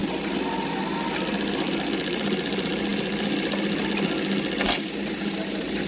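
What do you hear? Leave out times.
Pathex Model C 9.5mm film projector running steadily on its electric motor, its mechanism driving the film through the gate.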